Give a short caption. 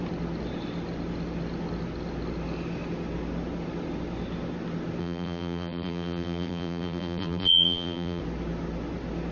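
Steady low mechanical hum, like a kitchen appliance running.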